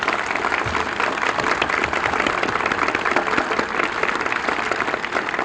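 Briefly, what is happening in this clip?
Audience applauding.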